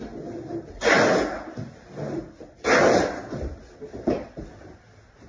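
Carpet pad and seam tape being handled on the floor. There are two loud noisy bursts about two seconds apart, each about half a second long, with quieter rustles and knocks between.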